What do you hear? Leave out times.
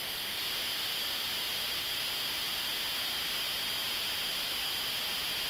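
Washing machine universal motor, with cap screws standing in for its brushes, running flat out at extreme overspeed on a microwave oven transformer's high voltage. It makes a loud, steady high whine over a hiss of arcing at the makeshift brushes.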